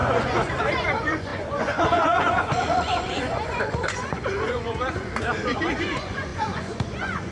Schiemond, Rotterdam, Nederland - People playing soccer
People playing soccer on public sports fields in Schiehaven, Rotterdam.
Recorded with Zoom H2 internal mics.